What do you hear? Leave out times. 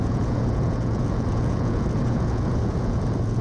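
Motorcycle engine running at a steady cruise, its low note holding constant, under a loud, even rush of wind and road noise on the helmet-mounted microphone.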